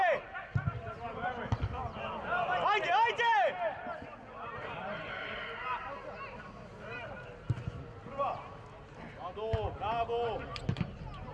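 Football players and spectators shouting across an outdoor pitch, two loud calls standing out near the start and about three seconds in, with fainter voices between. A few sharp thuds of the ball being kicked break through.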